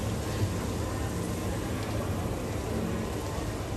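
Steady low hum and hiss at a teppanyaki griddle: beef sizzling on the hot flat-top over the drone of the grill's extraction, with a single short knock a little under half a second in.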